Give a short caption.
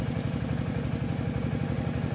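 Indistinct voices in the background over a steady low hum that sounds like an engine running.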